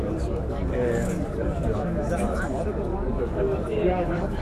field near Manheim, Germany - climate camp, common dinner time
a team was cooking food in huge pots all evening. people eating, sounds of tin plates and relaxed conversations, at the Klimacamp Manheim.
(Sony PCM D50, DPA4060)